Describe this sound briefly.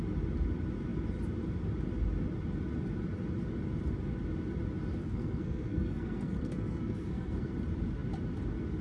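Cabin noise of a Boeing 737-800 taxiing: a steady low rumble from the rolling gear and the CFM56-7B engines at taxi thrust, with a few steady whining tones over it.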